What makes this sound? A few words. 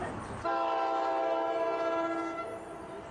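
train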